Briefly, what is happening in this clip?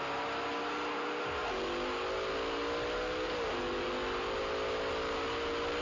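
V10 engine of a race-prepared car under hard acceleration through the gears. Its pitch climbs.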